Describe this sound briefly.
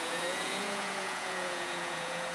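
Hydraulic whine of a truck-mounted knuckle-boom crane as the boom swings, over the delivery truck's running engine.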